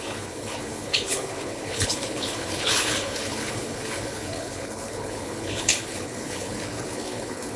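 Pot of water at a rolling boil, a steady bubbling hiss, with a few brief splashes as salt and then Chinese broccoli go into the water, the loudest about two and a half seconds in.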